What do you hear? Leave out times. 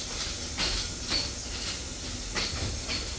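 Passenger train running on the track: a steady low rumble from the wheels and carriage with irregular clicks over rail joints.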